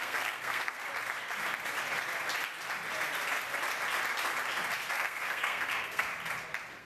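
Small audience applauding, a dense patter of many hands clapping that dies away near the end.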